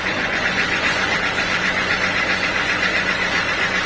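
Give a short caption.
Sawmill engine running steadily with an even, rapid pulse and a low hum; the machinery is idling, not cutting.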